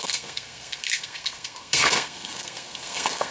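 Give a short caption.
Utility knife slicing through plastic wrap and tape on an old cardboard box, with plastic crinkling and cardboard scraping in scattered clicks and crackles.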